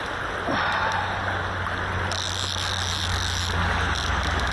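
Steady rush of river current, with a brief high-pitched buzz about midway.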